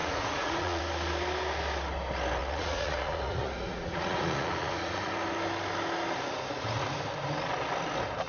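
Onboard sound of a Yokomo YD2 electric rear-wheel-drive RC drift car driving and sliding round a concrete track: a steady din of motor, drivetrain and tyres, with a whine that rises and falls with throttle.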